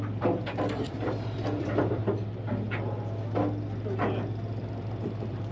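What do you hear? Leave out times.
Steady low hum of a fishing boat's machinery, with irregular clicks, knocks and clatter on top.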